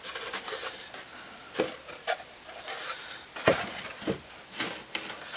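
Wooden birdhouse pieces being handled on a workbench: a few irregular light knocks and scrapes of timber on wood, with two brief faint squeaks.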